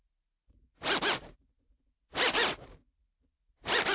Simple vinyl record scratches using a turntable.